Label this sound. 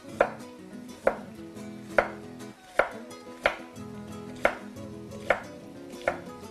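knife chopping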